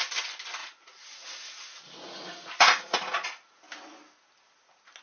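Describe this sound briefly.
Kitchen dishes and cutlery clattering: a metal fork on a plate and crockery being handled, in scattered bursts of clinks.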